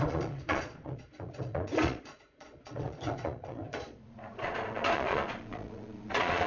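Copper tubing being handled and bent into a coil inside a wooden box: an irregular run of knocks, clatters and scrapes as the pipe bumps against the wooden frame.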